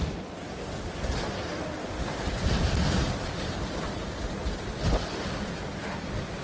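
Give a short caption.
Hurricane eyewall winds of around 130 mph, with driven rain: a loud, unbroken rush that swells in stronger gusts and buffets the microphone. A few sharp knocks of something being struck come through it.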